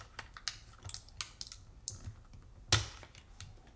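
Thin clear acetate sheet clicking and crackling as hands flex it and pop out the cut pieces. There are two sharper snaps, one at the start and one about three seconds in.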